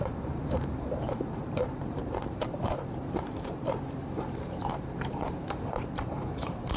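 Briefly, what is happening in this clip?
A person eating steamed gazami (blue) crab: irregular crunches and wet chewing clicks as the meat is bitten and pulled from the shell.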